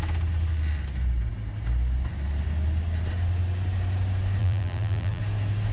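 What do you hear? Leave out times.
1951 Ford F-1 truck's engine and exhaust heard from inside the cab while it drives, a deep low drone.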